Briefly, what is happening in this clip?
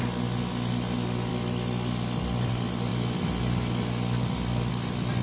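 K40 laser cutter, converted to sinter sugar, running with a steady low machine hum.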